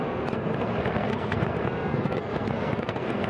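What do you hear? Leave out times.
Many fireworks and firecrackers going off at once, a dense, continuous crackle of overlapping bangs that never lets up.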